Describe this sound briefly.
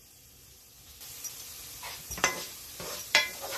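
Minced onions, celery and garlic frying in butter in a skillet, stirred with a wooden spoon.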